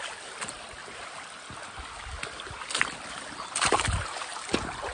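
A small mountain stream running steadily, with a few short knocks of footsteps, the sharpest about three and four seconds in.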